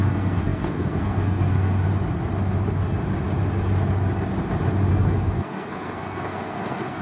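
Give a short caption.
Kubota DC-70 rice combine harvester running in the field, its diesel engine and threshing machinery going steadily as it cuts rice. The low engine note pulses evenly.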